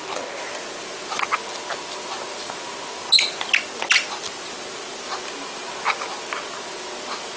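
Small clicks and taps of a pencil and a glass nail polish bottle being handled, with three sharper clicks close together about midway, as the pencil is set down and the brush cap goes back on the bottle.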